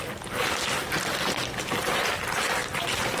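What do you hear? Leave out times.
Rubber-gloved hands rubbing red chili seasoning paste into salted napa cabbage leaves for kimchi: irregular wet squishing and crinkling of the leaves, with many short crackly strokes.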